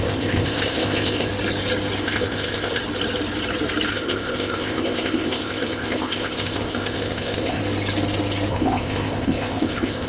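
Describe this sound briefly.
Aquarium filter running: a steady trickle and splash of water into the tank, with a steady low hum underneath.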